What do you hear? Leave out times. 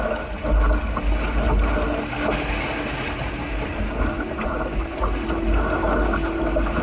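Outrigger fishing boat's engine running steadily at low speed, with wind buffeting the microphone and a few light knocks.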